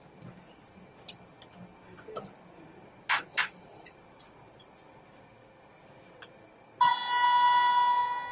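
Light clicks of handling, with two sharper clicks about three seconds in, as a wire terminal is fitted into the pull tester's grips. About six and a half seconds in, the motorized pull test stand's drive starts with a steady pitched whine as it pulls the terminal toward 50 N.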